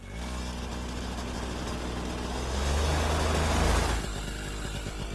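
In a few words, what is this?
paramotor engine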